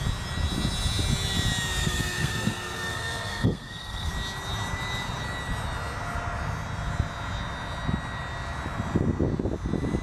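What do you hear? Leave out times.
Radio-controlled model biplane flying overhead.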